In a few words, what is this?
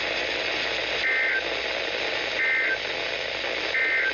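weather radio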